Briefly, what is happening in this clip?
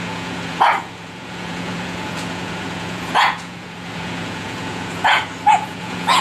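Pug puppy barking in six short, high yaps.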